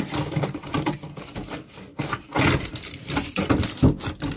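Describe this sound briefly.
Hands handling a cardboard box, opening its flaps: an irregular run of taps, scrapes and rustles of cardboard.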